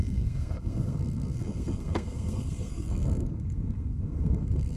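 Wind buffeting the camera microphone: a steady low rumble, with a few faint clicks or knocks from handling.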